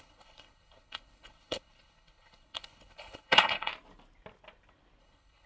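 Oracle cards handled and shuffled by hand: scattered soft card clicks and rustles, with one louder burst of card rustling a little past halfway.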